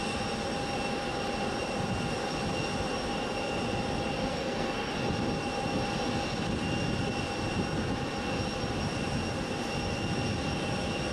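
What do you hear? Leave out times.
Boeing 767-300ER's twin turbofan engines running as the airliner taxis, a steady whine of several high tones over a broad rumble.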